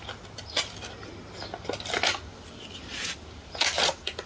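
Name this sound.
paper handling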